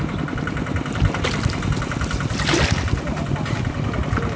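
Small boat engine idling steadily, with a brief splash of water near the middle.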